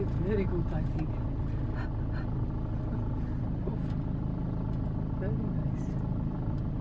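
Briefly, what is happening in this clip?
A vehicle engine idling steadily, a low even hum.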